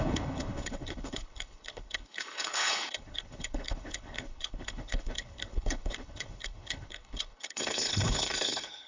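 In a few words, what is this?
clock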